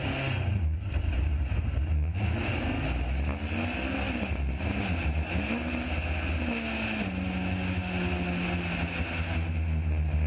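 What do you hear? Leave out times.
Sand rail engine idling steadily.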